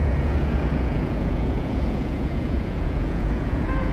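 Road traffic noise with engines running, and a short car-horn toot near the end.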